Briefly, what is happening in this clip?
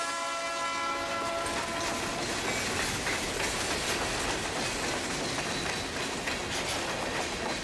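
Freight locomotive's Leslie three-chime air horn blowing the grade-crossing signal.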